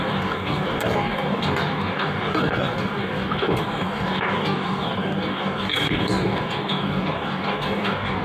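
Metal clinks and knocks as a steel screw-type bearing puller is handled and fitted onto a fan motor's metal end cover: half a dozen sharp clanks, the loudest about six seconds in, over a steady low hum.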